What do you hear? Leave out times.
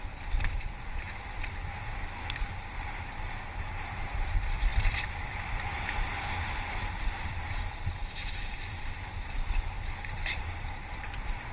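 Mountain bike ridden along a dirt forest trail, heard from a helmet camera: wind buffets the microphone over tyre noise and small rattles.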